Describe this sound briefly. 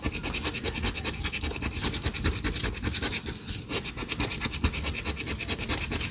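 A gold coin scratching the coating off a paper scratch-off lottery ticket in quick, repeated strokes.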